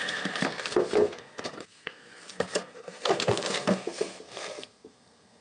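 Clear plastic bag crinkling and rustling as the Manfrotto joystick head sealed inside it is handled, with a few sharper knocks. The sound stops abruptly about four and a half seconds in.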